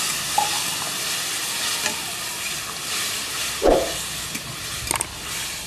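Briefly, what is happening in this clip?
Tomato paste and onion masala sizzling in a metal kadhai as it is stirred with a ladle.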